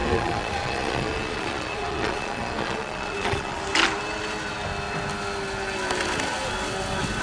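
Radio-controlled model boat motors running, their whine wavering up and down in pitch as the throttle changes, with several pitches overlapping. About four seconds in there is a brief sharp rush of noise.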